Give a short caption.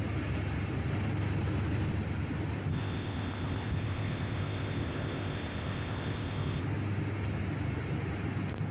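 Panasonic F-EY1511 60-inch industrial ceiling fan running steadily: a low hum under an even rush of air.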